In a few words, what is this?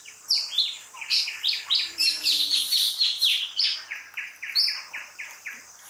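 bird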